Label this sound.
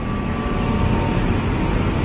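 train horn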